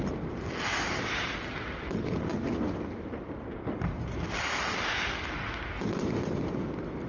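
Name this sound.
fireworks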